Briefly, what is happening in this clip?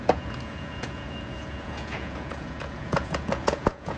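Chinese cleaver knocking and scraping on a plastic cutting board as raw chicken thigh meat is sliced and handled.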